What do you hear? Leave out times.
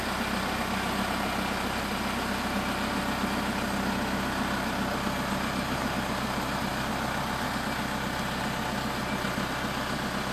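A vehicle running steadily: a continuous, even mechanical rumble with no breaks.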